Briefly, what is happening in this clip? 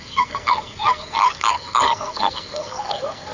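Common toads calling during spawning.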